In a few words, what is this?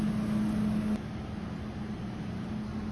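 machine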